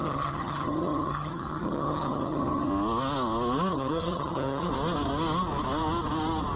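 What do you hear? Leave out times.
125cc two-stroke motocross bike engine, heard from the rider's helmet camera, its pitch rising and falling over and over as the throttle is opened and closed through a corner and down a straight.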